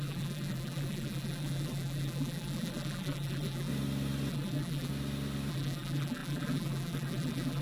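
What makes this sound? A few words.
tractor engine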